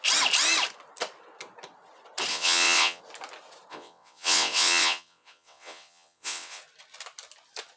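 Ryobi cordless drill-driver spinning out loosened Torx Plus 25 bolts from a ZF6HP28 transmission valve body, in three short runs, each rising and falling in pitch. Light clicks of the bolts and tool sound between the runs.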